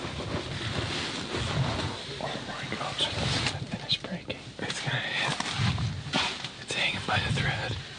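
Rustling and handling noise of a hunting ground blind's fabric against the camera, then a man talking.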